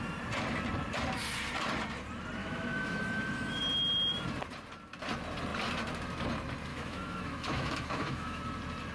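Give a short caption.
Garbage truck running steadily, with a wavering high whine over the engine and repeated sharp clanks and bangs from its lifting and packing gear, several of them in quick pairs.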